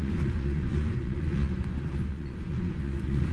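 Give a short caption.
Steady rumble of coal hopper cars rolling past on the rails, with a few faint clicks of the wheels.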